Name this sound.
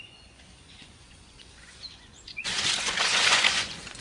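frying food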